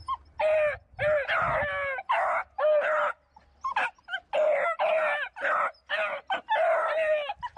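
A pack of beagle puppies yelping and baying in quick, overlapping high-pitched calls, about two a second, each call rising then falling in pitch, with a brief lull near the middle. They are excited hound puppies giving tongue at a rabbit in a wire cage.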